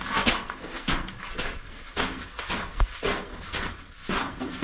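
Footsteps crunching on the loose dirt and rock floor of a mine tunnel, about two steps a second, with a single sharp knock about two and a half seconds in.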